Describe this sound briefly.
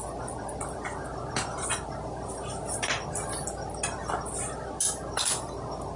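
Scattered light clicks and knocks from a home weight bench and its metal parts as a person settles face-down onto it.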